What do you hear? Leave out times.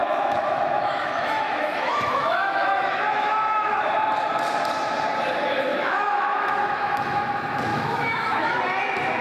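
Indoor basketball game: the ball bouncing on the court amid players' and spectators' shouting, echoing in a large gymnasium.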